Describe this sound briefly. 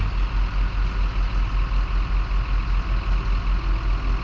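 Caterpillar IT28F wheel loader's diesel engine working under load, its revs rising and falling as the bucket lifts and swings, with the hydraulics whining.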